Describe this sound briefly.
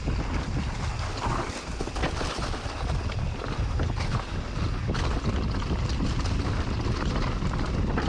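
Wind buffeting the microphone of a mountain bike riding a dirt trail at speed, a steady low rumble over the tyre noise, with many small knocks and rattles from the bike.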